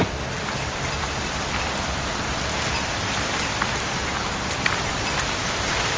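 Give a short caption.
Steady rain falling on wet pavement, an even hiss with scattered drops ticking.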